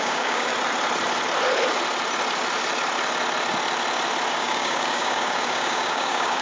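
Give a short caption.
Steady, even road-traffic noise that does not rise or fall.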